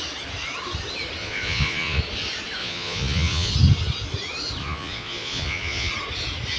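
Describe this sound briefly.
Many small birds chirping and calling.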